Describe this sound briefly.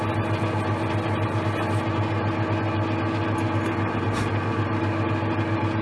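Metal lathe running steadily with a constant machine hum, its spindle turning a steel wheel nut in the chuck while a carbide insert tool faces the nut's wrong taper flat.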